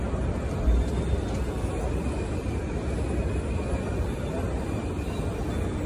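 Steady low rumble and faint murmur of a large airport terminal hall, with one short low thump about half a second in.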